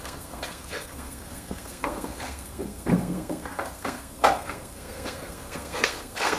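Footsteps on a concrete garage floor with irregular light knocks and clicks from handling. The loudest knock comes about four and a half seconds in.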